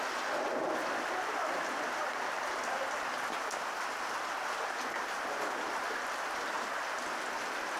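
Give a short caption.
Heavy rain falling steadily on a street and roofs.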